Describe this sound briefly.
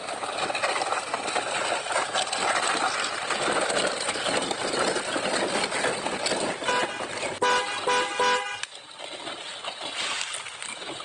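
Truck horn honks over a steady rushing noise.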